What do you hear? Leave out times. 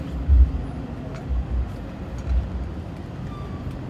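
Street traffic: motor scooters and cars passing and idling, a steady low hum.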